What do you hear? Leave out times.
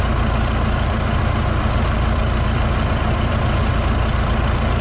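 Heavy truck's diesel engine running at a steady speed.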